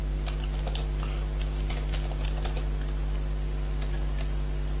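Computer keyboard typing: a run of irregular keystroke clicks over a steady low hum.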